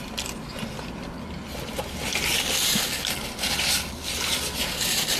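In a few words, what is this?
paper napkin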